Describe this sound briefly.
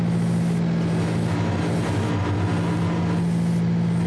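Detroit Diesel 12V92 two-stroke V12 diesel engine of a 750 hp Rite 750 Earthquake tractor running under load, a steady, even drone as it pulls a 20-bottom moldboard plow, heard from inside the cab.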